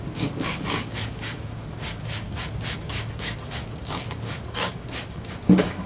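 Cleaning a plastic cooler with a spray bottle and paper towels: a quick run of short hissing strokes, about three a second, with one louder knock near the end.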